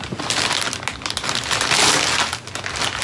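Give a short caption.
Plastic shopping bag crinkling as it is handled and held up, in several rustling bursts.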